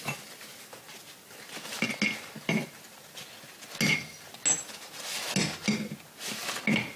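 Irregular sharp metal clinks and light knocks from the parts of a partly assembled Harley-Davidson early Shovelhead four-speed gearbox being handled, about nine in all, each ringing briefly, with two louder ones a little past the middle.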